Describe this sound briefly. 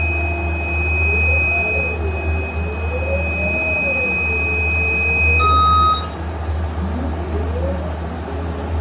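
Dental panoramic X-ray machine scanning: a steady high-pitched warning tone sounds during the exposure over a low hum from the rotating arm.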